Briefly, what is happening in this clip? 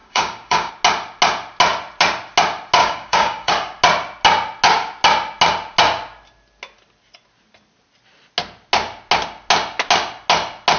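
Hammer striking a putty knife wedged between a Jeep Dana 44 differential cover and the axle housing, driving it in to break the cover's gasket seal.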